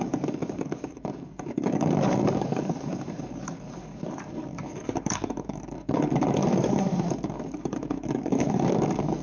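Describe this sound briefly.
Sticky slime being mixed and scraped, a dense crackly stream of small clicks.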